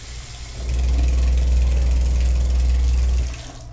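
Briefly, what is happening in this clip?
Water running from a Delta bathroom faucet.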